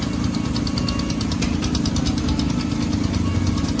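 Small model steam engines running, giving a rapid, even ticking over a steady low engine drone.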